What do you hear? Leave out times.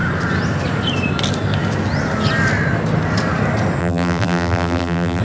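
A mix of park birds calling, with many short chirps and quick up-and-down whistled notes overlapping. Under them runs a steady low rumble of distant city traffic.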